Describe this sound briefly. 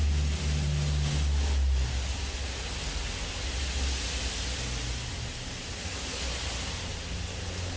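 Steady hiss of heavy rain, under the low rumble of a vehicle engine outside.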